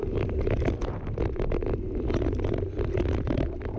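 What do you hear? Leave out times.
Mountain bike rolling fast down a dirt singletrack.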